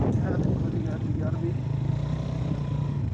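Suzuki 150 motorcycle engine running steadily while riding along a dirt track, with a voice over it.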